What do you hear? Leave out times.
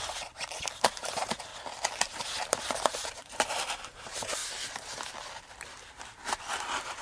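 A large knife cutting through the packing tape and cardboard of a parcel, in a run of irregular scrapes and clicks.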